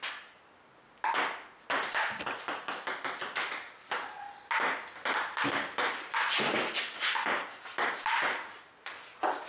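Table tennis ball rallied against the upright half of a table in playback position: quick sharp ticks of ball on paddle and ball on table, about three a second, starting about one and a half seconds in with a couple of short breaks and stopping just before the end.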